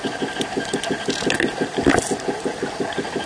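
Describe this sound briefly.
Lens motor of a Panasonic Lumix TZ10, picked up from inside its sealed underwater housing.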